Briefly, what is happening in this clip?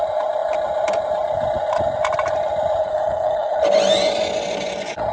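Steady electric hum from a motorized remote-control toy garbage truck.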